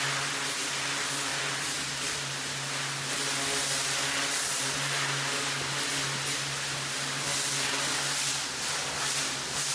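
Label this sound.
pressure washer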